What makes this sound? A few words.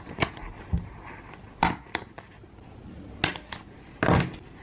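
clicks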